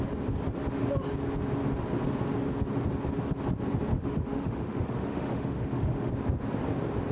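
Shinano Railway train running at a steady speed, heard from inside the passenger car: an even rush and rumble of the running gear with a steady hum underneath.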